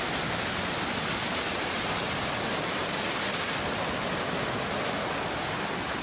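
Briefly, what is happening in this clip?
A steady rushing noise, like surf or wind, spread across all pitches.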